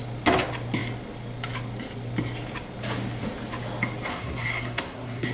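A wooden spoon stirring boiling sugar and corn syrup in a stainless steel pot, with irregular clicks and knocks of the spoon against the pot, the loudest about half a second in. A low hum cuts in and out underneath.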